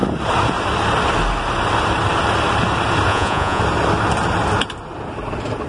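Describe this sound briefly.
Air rushing out of an International truck's dashboard A/C vent close to the microphone, with the air conditioning blowing cold after a freon recharge and a low engine hum underneath.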